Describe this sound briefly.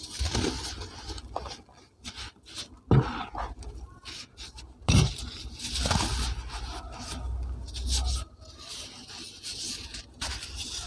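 Hands crushing and crumbling soft, powder-coated dyed cement blocks: irregular gritty crunching and rubbing as pieces break off and fall into loose powder.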